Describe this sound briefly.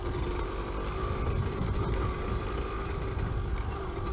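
Yamaha DT125LC YPVS single-cylinder two-stroke engine running at a fairly steady engine speed under way, its pitch wavering slightly with the throttle, over a low rumble.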